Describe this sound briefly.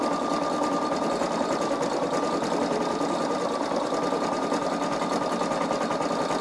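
Singer EM9305 computerized embroidery machine stitching out a design: a steady, continuous whine with rapid needle stitching, the whine wavering slightly in pitch.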